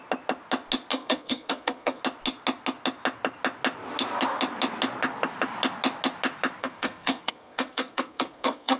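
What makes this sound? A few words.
mallet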